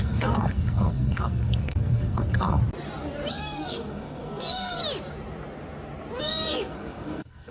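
A small kitten meowing three times, each a high cry that rises and falls, one to two seconds apart. Before that, for about three seconds, there are scattered knocks and clicks over a low hum.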